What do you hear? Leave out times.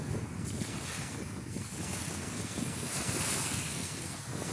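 Small waves washing up and back on a sandy shore.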